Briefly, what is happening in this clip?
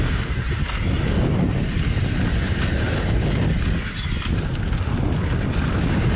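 Wind buffeting a GoPro's microphone as a downhill mountain bike runs fast down a dirt trail, with tyre rumble and frequent short knocks and rattles from the bike over bumps.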